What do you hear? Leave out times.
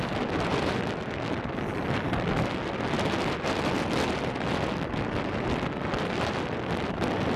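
Wind buffeting an outdoor microphone: a steady, loud, rough rush of noise, strongest in the low rumble.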